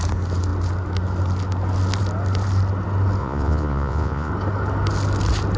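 Boat engine running steadily as a low hum, under rustling and crackling wind noise on a phone microphone, with a few small clicks.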